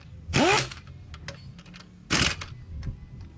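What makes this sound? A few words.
impact wrench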